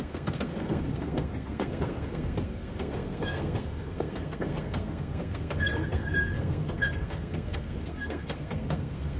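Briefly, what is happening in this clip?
Taipingshan forest railway's small narrow-gauge tourist train running, heard on board: a steady low rumble with frequent clicks of the wheels over rail joints.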